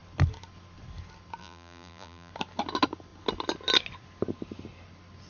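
Rubber grooming brush rasping through a cat's thick, shedding coat in short scratchy strokes, bunched together about two and a half to four seconds in. A single soft knock comes just under half a second in.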